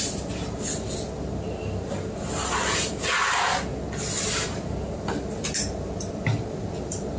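Masking tape being pulled off its roll and pressed onto a canvas board: a crackly rasp of tape coming off the roll about two to three seconds in, with light rubbing and a few small clicks around it.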